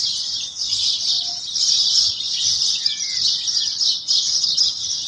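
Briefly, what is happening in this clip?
Nature ambience: a steady high-pitched drone with scattered small bird chirps throughout.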